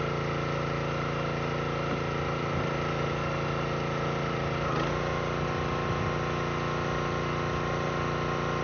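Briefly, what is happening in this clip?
Small gas engine of a Black Diamond hydraulic log splitter running steadily, with a few faint knocks.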